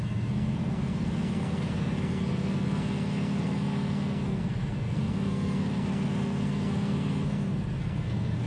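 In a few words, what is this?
race car engine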